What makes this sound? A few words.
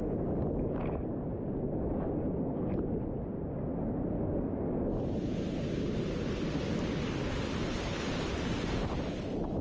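river rapids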